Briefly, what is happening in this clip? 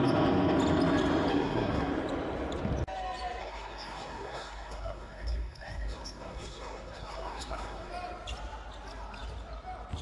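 Basketball game court sound: a ball bouncing on a hardwood floor, with clicks and knocks of play echoing in a large hall.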